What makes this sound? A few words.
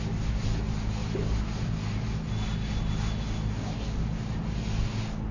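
chalkboard eraser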